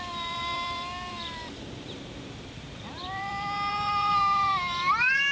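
Cats in a face-off yowling: long, drawn-out wavering calls, the sound of two cats squaring up for a fight. One call fades out early, and after a short pause another starts, rising in pitch and jumping higher near the end.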